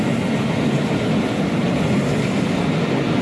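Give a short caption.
Passenger coaches of a steam-hauled train rolling past close by: a steady rumble of wheels on the rails with some clickety-clack.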